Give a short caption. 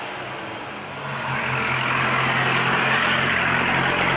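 Motor vehicle traffic: a steady engine hum.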